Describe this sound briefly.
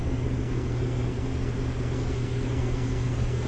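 Case IH 6088 combine running steadily under load while harvesting corn, heard from inside the cab: a constant low drone.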